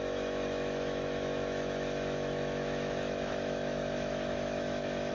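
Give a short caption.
Gravely JSV3000 side-by-side diesel engine running steadily.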